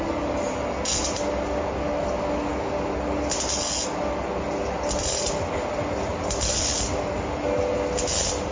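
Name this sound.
welder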